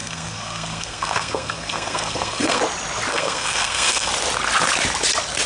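Water splashing and sloshing at the bank as a hooked carp is brought in, with scattered knocks and rustles. These irregular sounds grow louder from about two and a half seconds in.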